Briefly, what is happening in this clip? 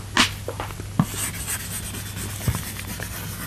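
Chalk writing on a chalkboard, very faint: a few light taps and strokes.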